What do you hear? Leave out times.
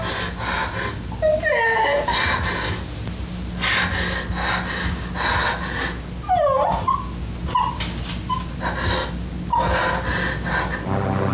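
A person gasping and wheezing for breath, with short wavering whimpering cries between the breaths.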